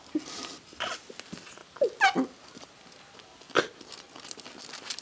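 Short wordless vocal sounds: a couple of quick squeaky hums that slide up and down about two seconds in. There is one sharp tap or click a little after halfway, and a few faint ticks.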